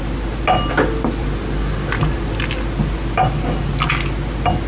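A ladle scooping tofu stew out of a clay pot and pouring it into a ceramic bowl: a string of light clinks and knocks of the ladle against the pot and the bowl, with the wet splash of broth, over a steady low hum.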